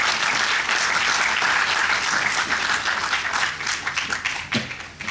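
Audience applauding, many hands clapping, thinning out and fading near the end.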